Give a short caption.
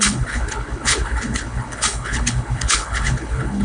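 A small plastic Ivy Cube twisty puzzle being turned by hand: a string of short, irregular scraping clicks as its curved pieces slide past each other.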